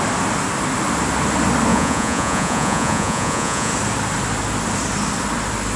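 Steady background hum of road traffic, an even wash of sound with no distinct events, under a constant high hiss.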